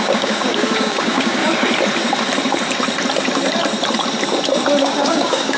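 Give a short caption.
Water pouring steadily from a plastic bottle into a kadai of fried chicken masala, trickling and splashing into the masala as the gravy is made.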